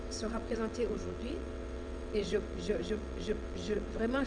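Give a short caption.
Steady electrical mains hum on the sound feed, several constant tones at once, under a woman's voice speaking into a microphone.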